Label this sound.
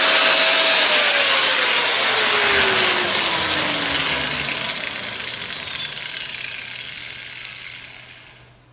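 angle grinder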